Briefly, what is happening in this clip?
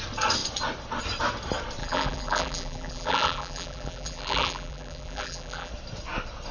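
Two dogs mouth-wrestling in play: panting and wheezy breaths with irregular short clicks and scuffles.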